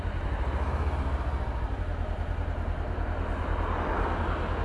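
Honda CB500X's parallel-twin engine running through its newly fitted Akrapovic exhaust as the motorcycle rides in town traffic: a steady low pulsing rumble under a rush of wind and road noise that swells a little near the end.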